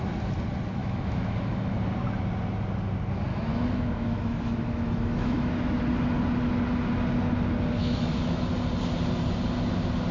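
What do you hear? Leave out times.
John Deere S670 combine running at close range, a loud steady drone of engine and machinery with a few steady low tones.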